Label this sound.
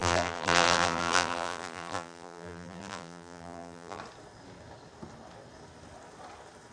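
plastic wrapper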